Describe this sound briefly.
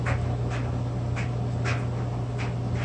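Small irregular clicks and scrapes of a spoon working green icing in a glass bowl and onto a graham cracker, over a steady low hum.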